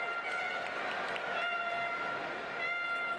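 Stadium crowd noise with a horn sounding long held notes over it, dropping out briefly near the end.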